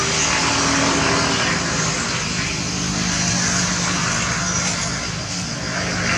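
A distant engine drones steadily under a continuous high buzz of forest insects, with a short chirp near the start.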